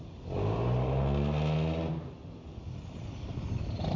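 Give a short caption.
A wooden fishing boat's marine diesel engine revving hard and dropping back several times, its pitch climbing and falling.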